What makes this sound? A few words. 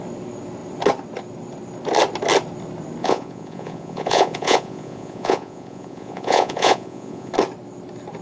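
toy blaster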